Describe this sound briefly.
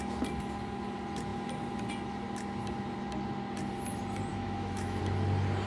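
Small 220-volt square AC cooling fan running with a steady hum while the incubator heats.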